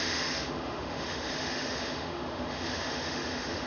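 A tobacco pipe being puffed: three soft, breathy draws and puffs of air through the pipe, each just under a second long, with short gaps between them.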